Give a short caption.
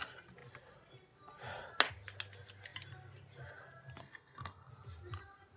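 Scattered light clicks and taps from utensils, bowls and a plastic water bottle being handled at a table.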